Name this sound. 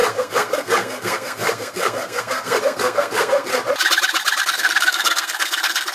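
hand saw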